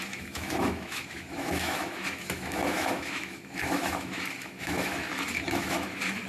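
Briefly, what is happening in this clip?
A steel spoon stirring puffed-rice bhel mix in a large plastic tub: crunchy rustling of the puffed rice and scraping of the spoon against the plastic, in repeated uneven strokes.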